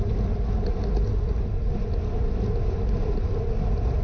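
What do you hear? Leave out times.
Steady wind and road rumble on the microphone of a GoPro riding on a racing bicycle at race speed, with a few faint sharp clicks from the bike.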